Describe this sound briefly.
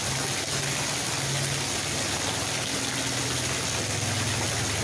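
Steady rain falling on wet pavement and puddles, with a small stream of water pouring down and splashing into a puddle close by.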